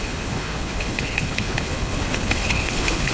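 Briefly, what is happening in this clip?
Great spotted woodpecker tapping and pecking at wood: irregular bouts of short sharp taps, a few to many in quick succession, over a steady hiss.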